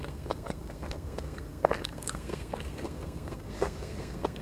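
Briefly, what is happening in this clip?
Close-miked chewing of French fries: wet mouth sounds broken by scattered crisp crunches and clicks.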